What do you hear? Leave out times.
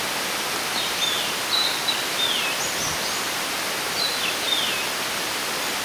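Birds calling in the forest.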